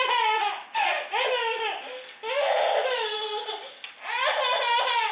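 Baby laughing out loud in four long, high-pitched bursts, each falling in pitch, with short breaths between.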